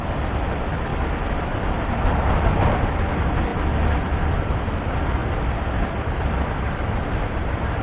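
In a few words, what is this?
cricket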